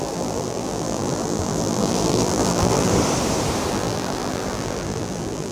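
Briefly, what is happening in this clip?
Sea surf washing on the shore: a steady rushing hiss.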